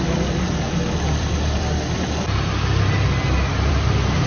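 Gas stove burner running with a steady low roar under a wok of eggs frying.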